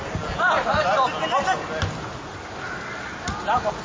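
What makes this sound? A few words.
players shouting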